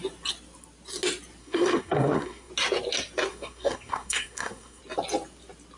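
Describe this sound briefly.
Close-miked eating sounds: chewing on cucumber slices dipped in sauce, with scattered short clicks and taps of a fork on the plate and tray.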